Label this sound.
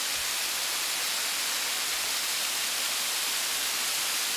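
noise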